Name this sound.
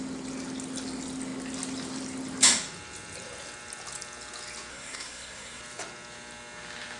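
pouring liquid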